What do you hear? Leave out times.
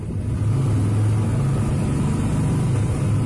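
Motor vehicle driving through a road tunnel: steady engine and road noise with a low hum that shifts slightly in pitch now and then.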